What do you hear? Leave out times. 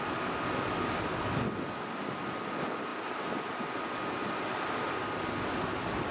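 JR Freight EF65 2000-series electric locomotive standing with its pantograph up: a steady whirring hiss with a faint thin whine running through it.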